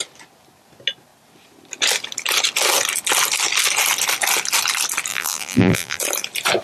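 Close, dense crunching and crinkling from hands working something just below the microphone, starting about one and a half seconds in and running for about five seconds, with a dull bump near the end.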